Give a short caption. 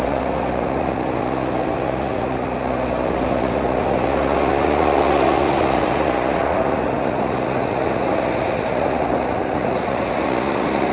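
Camera drone's electric motors and propellers whirring.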